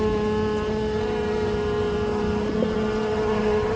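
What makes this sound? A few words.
honeybee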